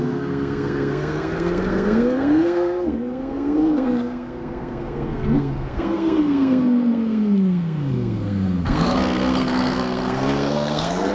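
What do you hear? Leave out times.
Several cars pulling out one after another and accelerating away, their engines revving up and dropping back again and again, among them McLaren twin-turbo V8 supercars.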